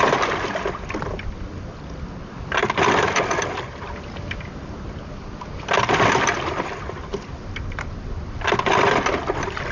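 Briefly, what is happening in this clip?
1949 Kiekhaefer Mercury KE7H two-stroke racing outboard being pull-started over and over.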